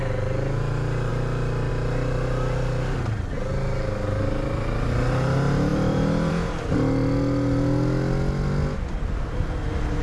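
Kawasaki Z650 parallel-twin engine, restricted to 48 PS, accelerating hard through the gears. Revs climb in each gear, with upshifts about three and a half and six and a half seconds in, and the throttle eases off about eight and a half seconds in.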